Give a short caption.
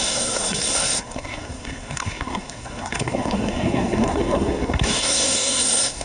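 Scuba diver breathing through a regulator.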